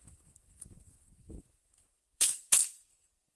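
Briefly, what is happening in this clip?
A .22 LR minirifle fired in four quick pairs, eight sharp cracks in all.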